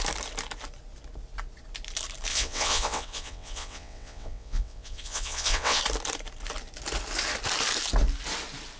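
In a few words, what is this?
card pack wrapper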